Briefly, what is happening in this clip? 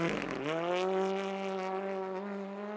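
Rally cars, among them a Volkswagen Polo R5 and a Ford Fiesta R5, driving hard on a snow stage one after another. Their turbocharged four-cylinder engines rev high, and the pitch climbs and drops again and again as they change gear and pass by.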